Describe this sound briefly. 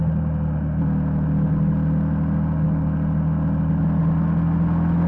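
KTM 990 Super Duke's V-twin engine on a track lap.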